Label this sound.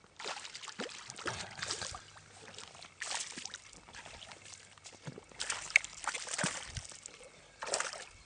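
water splashing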